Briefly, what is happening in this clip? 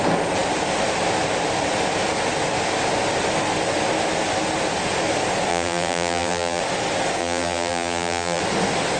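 Steady hiss of compressed-air spray guns spraying spray-chrome (silvering) chemicals onto a large form, with a faint steady hum underneath.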